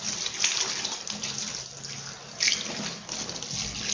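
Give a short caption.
A towel being hand-washed in a sink of soapy water: splashing and sloshing as it is scrubbed and squeezed, over water running from the tap.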